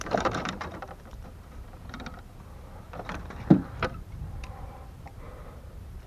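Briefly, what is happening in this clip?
Striped bass flopping in a landing net on a boat deck.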